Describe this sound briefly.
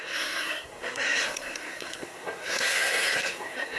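Soft breathing of a person walking, close to the microphone.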